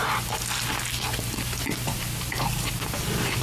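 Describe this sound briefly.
Close-miked chewing of a smash burger, with wet mouth smacks and many small sharp clicks.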